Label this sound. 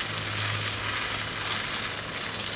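sizzling chicken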